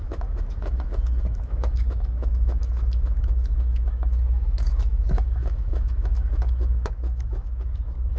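Crunching and chewing of raw bitter melon close to the microphone: an irregular run of crisp crunches over a steady low rumble.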